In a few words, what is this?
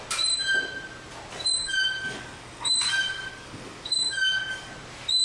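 squeak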